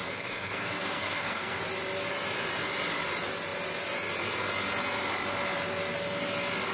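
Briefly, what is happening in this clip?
Panasonic MC-UG729 QuietForce upright vacuum cleaner running on carpet, a steady motor hum and hiss with one steady tone, swelling and easing slightly as it is pushed back and forth. Its brush roll sounds rough.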